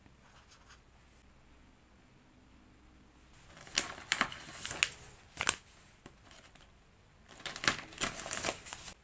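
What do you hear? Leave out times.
Small plastic organizer drawers being opened and shut while paper cards and inserts are handled: a scattered run of clicks, taps and rustles.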